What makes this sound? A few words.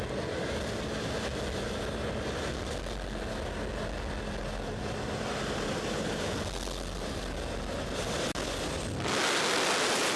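aircraft engine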